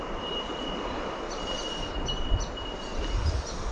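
Outdoor creek-side ambience: a steady high-pitched insect drone that breaks off briefly now and then, and short repeated bird chirps about halfway through, over a soft even hiss. A couple of low bumps come through on the microphone past the middle.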